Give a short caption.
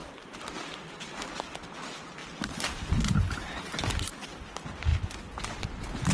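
Footsteps of a person and a dog crunching through dry fallen leaves and twigs, an irregular run of crackles and snaps.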